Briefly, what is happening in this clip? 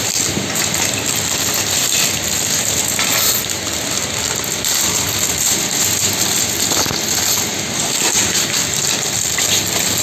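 Clear plastic packaging crinkling and rustling as hands handle and open it, with irregular light clicks and taps of small plastic parts.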